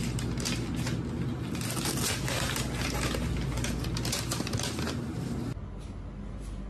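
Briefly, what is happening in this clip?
Brown kraft paper crinkling and rustling in quick, irregular crackles as it is unfolded from around a loaf of bread, over a steady low hum.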